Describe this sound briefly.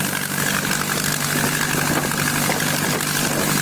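The water-cooled Wolseley Viper V8 aero engine of an SE5a biplane idling steadily on the ground, its propeller turning.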